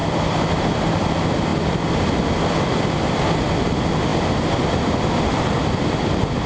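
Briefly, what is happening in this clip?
Steady rush of wind and road noise on the microphone of a camera riding on a moving vehicle at highway speed, with a steady low engine hum underneath.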